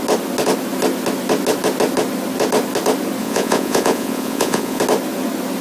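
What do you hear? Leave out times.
A small parrot pecking and nibbling with its beak at a hard desk edge.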